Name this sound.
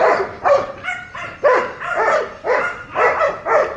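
dog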